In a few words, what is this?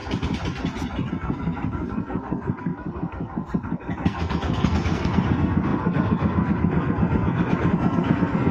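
boat engine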